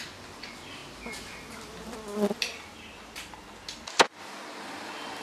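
Chopsticks clicking against a ceramic rice bowl during a meal: a few light clicks and one sharp clink about four seconds in, over faint steady background noise.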